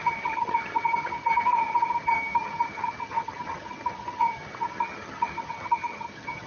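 A hunting dog's collar bell ringing in irregular jingles as the dog moves through the undergrowth. It rings densely at first and more sparsely after about three seconds.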